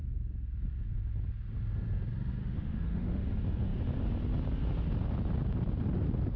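BMW F850GS parallel-twin engine pulling up through the revs as the bike accelerates out of a hairpin, its note rising steadily, under heavy wind noise on the microphone.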